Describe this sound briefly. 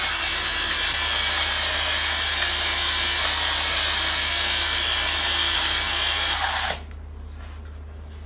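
Electric fabric shaver (lint remover) running steadily as it shaves pills off a sweater, a high whine over a hiss.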